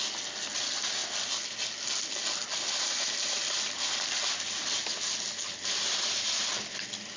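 Plastic bubble wrap crinkling and rustling in the hands as the pouch is opened and a small bar is worked out of it. The crackling eases off near the end.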